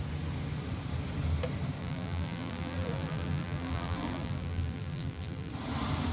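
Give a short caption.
A steady low engine-like drone from machinery running in the background, with a couple of sharp metallic clicks of tools on the engine's turbo fittings.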